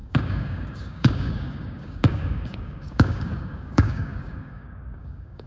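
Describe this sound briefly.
A basketball dribbled on a hardwood gym floor.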